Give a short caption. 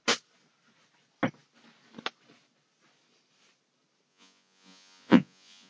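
Broom sweeping a floor: irregular sharp knocks and bumps, with soft bristle swishes between them.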